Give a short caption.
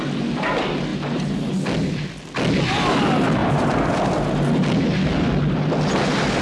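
Movie shoot-out soundtrack: almost continuous gunfire, with machine-gun bursts and booms layered over steady low sound.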